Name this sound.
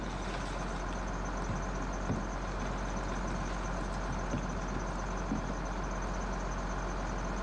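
fire engine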